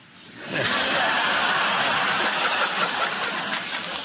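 A large studio audience laughing, starting less than a second in after a brief lull and carrying on steadily as a dense crowd roar.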